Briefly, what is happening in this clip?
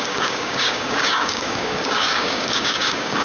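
Black marker pen writing letters on paper: short, quick scratchy strokes one after another.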